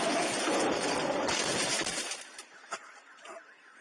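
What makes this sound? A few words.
road noise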